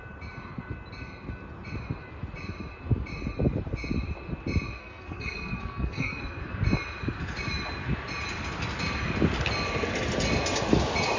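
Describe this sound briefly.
Railroad grade-crossing bells dinging in a quick, even repeat while a train approaches.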